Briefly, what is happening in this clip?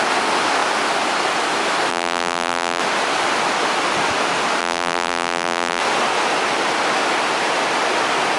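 Steady rush of whitewater sliding down a broad, sloping granite rock face in a cascade waterfall.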